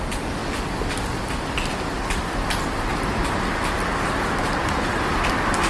Starbeck Ave, Newcastle upon Tyne, UK - Rain, birdsong, Starbeck Avenue
Walking Festival of Sound
13 October 2019
Rain and quiet birdsong.